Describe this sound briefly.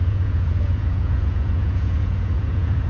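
Amtrak diesel locomotive running while standing at the platform: a steady, loud low rumble with an even mechanical noise over it.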